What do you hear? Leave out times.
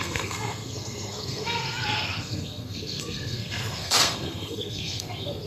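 High, short chirping calls repeat throughout.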